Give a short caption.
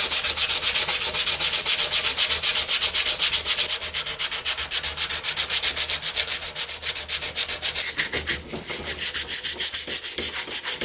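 Abrasive paper rubbed by hand over an old forged hammer head held in a vise, in quick back-and-forth scratching strokes.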